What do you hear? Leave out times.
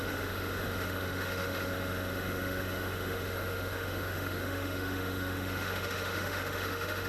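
Single-engine light aircraft's propeller and piston engine running at takeoff power through the takeoff roll and lift-off, a loud, steady drone that holds one pitch, heard from inside the cockpit.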